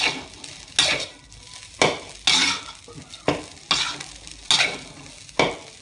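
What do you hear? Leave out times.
Metal spatula scraping and striking against a steel wok while fried rice is stir-fried over a low sizzle.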